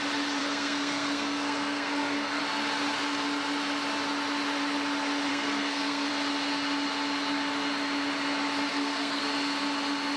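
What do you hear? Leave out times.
Jet airliner engines running steadily: an even roar with a strong low hum and a fainter higher whine, holding level throughout without rising or falling.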